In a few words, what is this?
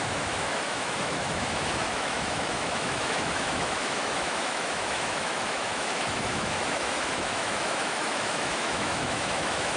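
river rapids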